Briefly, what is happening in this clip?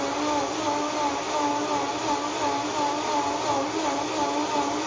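Electric blender running.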